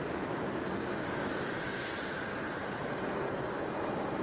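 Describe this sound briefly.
Steady airport apron noise: a constant rush of ground equipment and aircraft at a distance, with a thin, steady high whine over it and no single event standing out.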